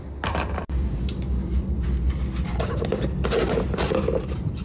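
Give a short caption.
Garlic cloves being peeled by hand after soaking in water: soft papery tearing and small clicks.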